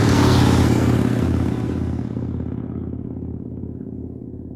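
Harley-Davidson V-twin motorcycle engine running with a low, pulsing beat of about three pulses a second. It is loudest about half a second in, then fades steadily.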